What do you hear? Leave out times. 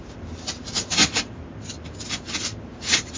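Stainless steel rods clinking and rattling against each other as they are handled and slid into a cloth drawstring bag: a dozen or so sharp metal clinks spread irregularly.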